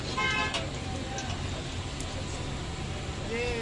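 A vehicle horn toots briefly about half a second in, over steady street noise and a low hum. A short voice rises and falls near the end.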